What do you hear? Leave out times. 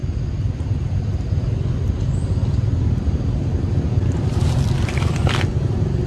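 Steady low outdoor rumble.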